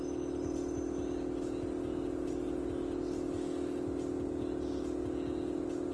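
Steady mechanical hum with a strong low drone that holds the same pitch and level.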